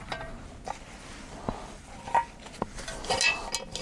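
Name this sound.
bag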